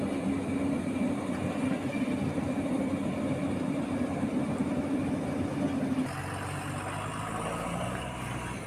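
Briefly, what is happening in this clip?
Hyundai 215L crawler excavator's diesel engine running steadily under working load while it digs and swings mud.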